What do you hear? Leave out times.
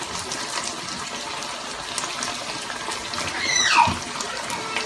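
Steady hiss of water running from a kitchen tap, with faint small clicks and taps.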